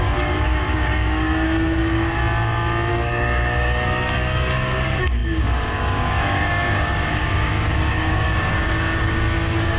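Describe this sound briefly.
Race car engine under hard acceleration, its pitch climbing steadily through each gear.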